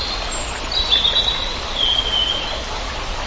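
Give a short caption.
Birds chirping in short, high, irregular calls over a steady background hiss.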